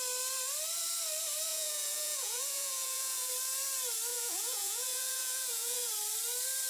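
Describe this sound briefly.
Die grinder with a small abrasive disc running against the differential housing's gasket surface, grinding off old gasket and silicone material. It makes a high whine over a loud hiss, and the pitch dips briefly several times as the disc bears on the metal.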